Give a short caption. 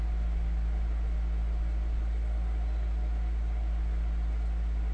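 A steady, unchanging low drone: a strong deep rumble with several held tones above it.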